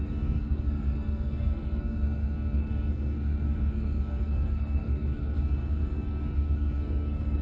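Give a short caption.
Steady cabin noise of an Airbus A320 climbing after takeoff, heard from a window seat over the wing: a deep, even rumble with the engines' few steady humming tones on top.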